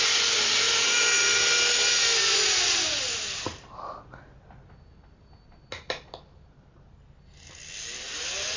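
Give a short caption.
Model 103 series electric trains running on sectional track: a steady motor whine and wheel rattle.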